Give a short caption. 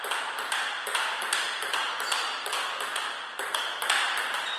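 Table tennis ball being hit back and forth.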